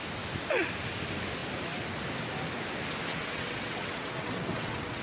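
Sea surf breaking and washing up the sand, mixed with strong wind on the microphone, a steady rushing noise. About half a second in there is one short falling vocal cry.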